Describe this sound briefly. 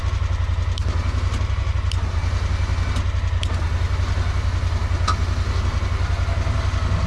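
Honda Pioneer 1000 side-by-side's parallel-twin engine idling steadily, heard from inside the cab.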